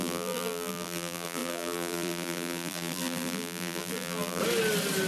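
Food sizzling on a hibachi (teppanyaki) griddle under voices, with a few sharp clicks about halfway through.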